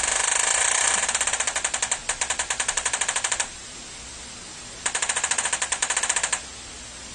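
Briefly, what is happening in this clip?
Homemade metal detector's audio output.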